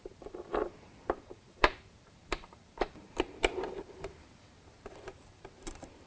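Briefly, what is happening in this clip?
Scattered clicks, taps and small knocks of metal guitar hardware being handled and fitted on a clear acrylic guitar body.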